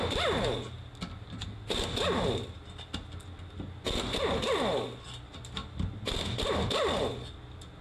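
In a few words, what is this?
impact driver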